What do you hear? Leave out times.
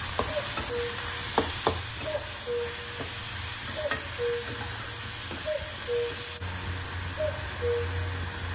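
Minced chicken keema, onions and pointed gourd seeds frying in mustard oil in a pan, with a steady sizzle. A slotted spatula stirs and scrapes the mixture, making frequent sharp scrapes and clicks against the pan.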